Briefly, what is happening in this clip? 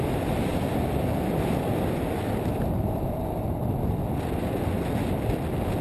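Wind rushing over the microphone of a camera held out on a pole during a tandem paraglider flight.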